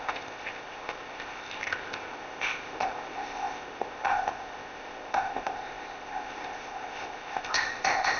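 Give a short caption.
Metal teaspoon clinking and scraping against a small glass bowl while dry yeast is stirred and dissolved with honey and warm milk: a run of sharp, irregular clinks, some in quick clusters.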